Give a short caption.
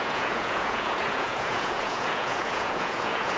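Audience applauding in a large concert hall.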